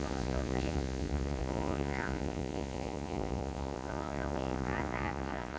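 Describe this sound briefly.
Steady rush of surf breaking on the beach, with wind buffeting the microphone, under a woman's voice talking.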